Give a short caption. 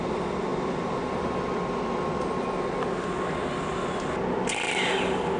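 DC TIG welding on an Everlast 250EX: a steady low hum and hiss from the arc and machine.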